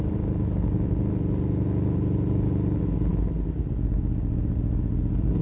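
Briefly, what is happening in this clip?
Motorcycle engine running on the move, the pitch sagging and recovering through gear changes.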